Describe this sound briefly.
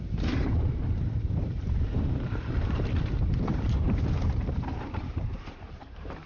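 Mountain bike descending a dry, rocky dirt singletrack: wind buffeting the camera's microphone over tyre noise on dirt and gravel, with scattered clicks and knocks as the bike rattles over rocks.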